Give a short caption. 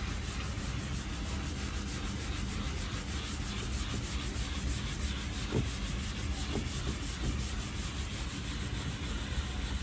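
Hand sanding of cured 3M Platinum Plus body filler on a car door with a 3M purple dust-extraction sanding block: steady, continuous rasping of abrasive paper over the filler.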